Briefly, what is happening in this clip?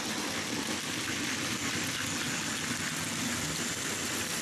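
Plarail Advance battery-powered toy trains running on plastic track: a steady whir of the small motors with the rattle of plastic wheels on the track.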